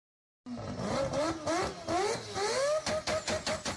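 Engine revving in quick repeated blips, each a rising whine, then a fast run of sharp pops near the end.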